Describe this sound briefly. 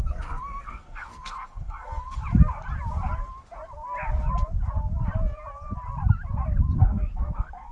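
A pack of beagles baying together in a continuous chorus of many overlapping, wavering howls: hounds giving voice as they run a rabbit.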